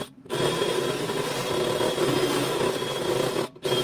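Power drill cutting a hole through the sheet-steel top of a NEMA 4 electrical enclosure, running steadily with a faint high whine. It stops for a moment twice, just after the start and again near the end, then carries on.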